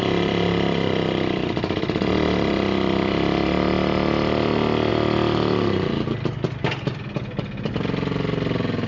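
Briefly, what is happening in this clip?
Small engine of a Piaggio Ape three-wheeler running close by.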